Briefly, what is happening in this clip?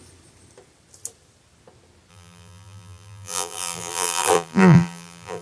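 Decal and thin polycarbonate RC car body being handled as a vinyl sticker is peeled and pressed into place: a few sharp plastic clicks and soft rubbing.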